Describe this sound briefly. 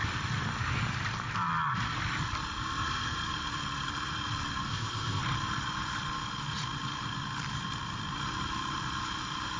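Ski-Doo snowmobile engine idling steadily at an unchanging pitch.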